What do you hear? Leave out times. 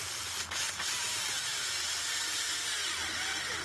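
Power drill driving a screw.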